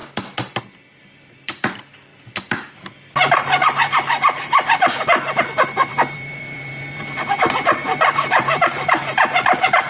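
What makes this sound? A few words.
hand saw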